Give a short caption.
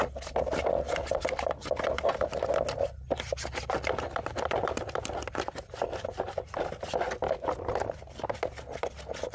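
A stiff brush scrubbing the ribbed plastic pulsator of a washing machine in quick, rapid strokes, after a few scattered knocks of plastic parts being handled.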